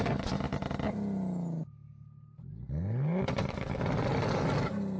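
Turbocharged BMW M52 straight-six revved up against its launch-control rev limiter twice, each time a quick rise in pitch, then a choppy stutter with cracks and pops for about a second and a half, then the revs falling away. The limiter is set to ignition cut, so unburnt fuel goes into the exhaust to make the pops.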